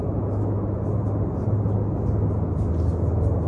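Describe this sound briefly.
Steady low outdoor rumble with no speech.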